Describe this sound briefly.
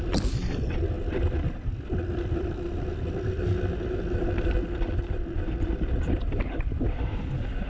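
Yeti SB 4.5 mountain bike riding fast down a dirt trail, heard from the bike-mounted GoPro: wind buffeting the microphone, a low rumble of tyres over dirt, and the bike rattling and clicking over bumps.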